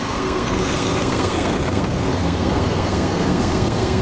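IMER Koine 35 continuous pump-mixer running steadily, pumping grout through its hose. The drone is dense and low, with a thin high tone over it.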